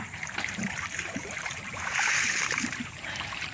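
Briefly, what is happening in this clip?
Splashing and sloshing of hands groping through shallow muddy pond water.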